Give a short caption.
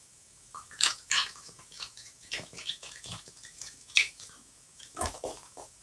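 A raccoon chewing grapes.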